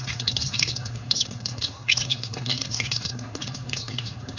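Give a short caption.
Bread pieces deep-frying in a wok of hot oil.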